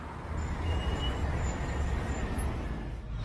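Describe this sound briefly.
Steady rush of a small waterfall spilling into a pool, with low rumbling wind on the microphone.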